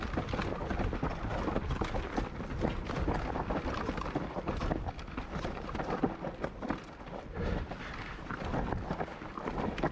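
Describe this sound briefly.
Mountain bike riding down a rough trail: tyres on dirt and rock and the bike rattling and knocking over the bumps, with wind buffeting the microphone.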